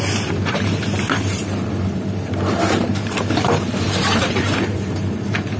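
Clear plastic packaging of a glasses case handled with gloved hands: a few sharp clicks and light rustles, over a steady low hum.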